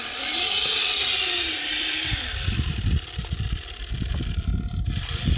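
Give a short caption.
Electric motor and gear train of a 1/10-scale RC crawler whining, its pitch rising and falling with the throttle as it crawls through grass.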